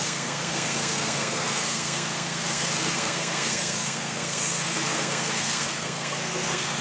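Pressure washer's high-pressure water jet spraying against a building wall, a steady hiss that swells and fades as the wand sweeps, over the steady hum of an engine.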